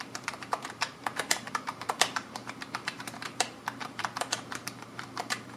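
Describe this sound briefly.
Fast, irregular clicking of the PinePhone Keyboard's small keys as text is typed.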